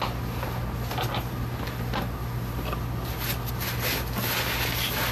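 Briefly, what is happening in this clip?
Scattered light knocks, rustles and creaks as bedding, a hospital bed and a bedpan are handled while a resident is turned onto her side, over a steady low hum.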